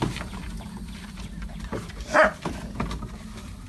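A dog barks once, short and sharp, about two and a half seconds in, during rough play between dogs. A few lighter taps and scuffles come before and after it.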